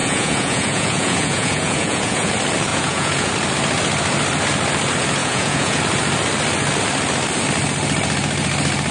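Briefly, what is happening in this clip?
Band sawmill cutting lengthwise through a large teak log: a steady, loud run of the blade rasping through the wood over the constant hum of the saw's drive.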